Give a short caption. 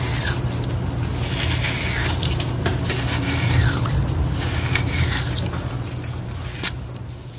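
Hands squishing and pressing glitter-covered slime, with faint sticky crackles and clicks.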